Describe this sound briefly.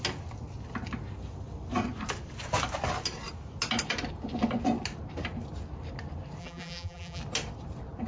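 A metal spanner clinking and scraping against the 10 mm bolts of an automatic gearbox's oil pan, in scattered, irregular clicks and short rubs. The tool is slipping and being refitted on bolts half hidden behind the subframe.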